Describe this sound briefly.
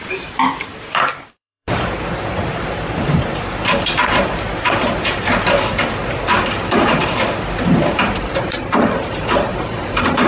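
A cat clambering on a wooden cat tower: many irregular knocks and taps of paws and claws on the wood.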